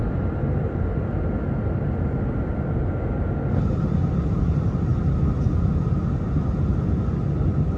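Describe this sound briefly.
Jet airliner cabin noise at a window seat in flight: a steady roar of engines and rushing air.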